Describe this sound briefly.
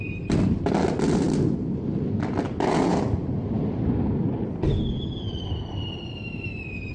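Daylight fireworks going off in repeated rounds, about four in all.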